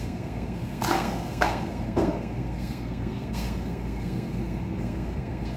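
Steady low hum of room noise. About a second in, three short sounds come about half a second apart.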